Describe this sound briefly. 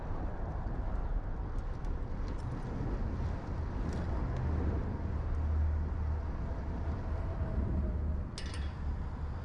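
Road traffic passing a moving bicycle: cars going by over a steady low rumble.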